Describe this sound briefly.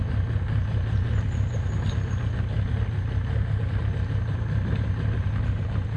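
Small boat's outboard motor idling steadily, a low even hum.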